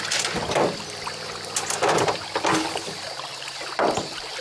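Several sharp, irregular knocks of shoes and feet landing on a truck bed, over a low steady hum that stops a bit past halfway.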